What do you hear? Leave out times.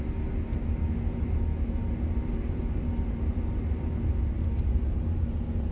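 Airbus A380's jet engines running steadily while it moves on the ground, heard inside the cabin over the wing: a deep, even rumble with a steady hum over it.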